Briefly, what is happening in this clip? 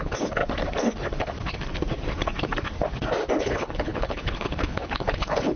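Close-miked chewing and slurping of sauce-coated tteokbokki rice cakes: continuous wet, sticky mouth sounds, with a few sharper slurps.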